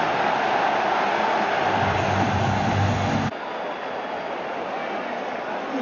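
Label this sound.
crowd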